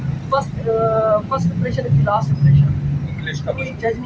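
Men's conversation, with a steady low rumble of passing road traffic underneath.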